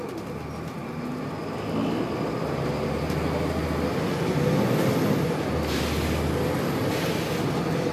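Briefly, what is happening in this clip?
Volvo B7RLE bus's six-cylinder diesel engine heard from inside the cabin, idling steadily with several short hisses of compressed air.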